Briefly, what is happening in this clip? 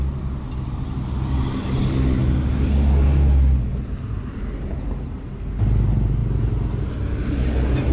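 Busy road traffic: vehicle engines rumbling past, swelling and fading.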